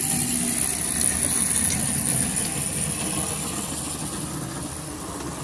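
Engine of a 7¼-gauge miniature locomotive running steadily as it rolls past, coming up just after the start.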